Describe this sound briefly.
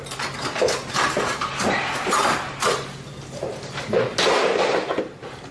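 Kitchen handling sounds: aluminium foil crinkling and a metal spoon clinking and scraping against a glass baking dish, a string of sharp clicks and clatters over a faint steady low hum.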